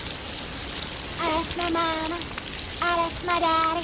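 Shower water spraying in a steady hiss. From about one and a half seconds in, a voice sings short held notes over it.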